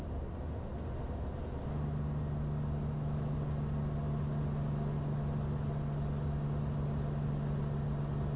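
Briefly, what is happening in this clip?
Road train's diesel engine droning steadily at highway cruising speed, with tyre and road noise, heard from inside the cab.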